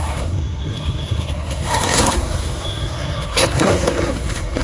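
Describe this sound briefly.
Traxxas TRX-6 6x6 RC crawler's electric motor and gearbox whining, the pitch rising and falling with the throttle as it crawls. There are a few sharp knocks.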